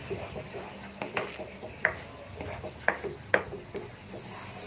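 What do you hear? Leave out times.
A spoon stirring thick ube halaya mixture in a metal pan: soft scraping and ticking throughout.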